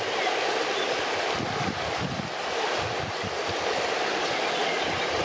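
Shallow river water rushing and babbling over rocks and riffles in a steady wash.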